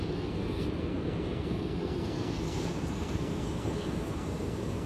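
Airliner cabin noise in flight: the steady low drone of the engines and rushing air. It breaks off abruptly near the end.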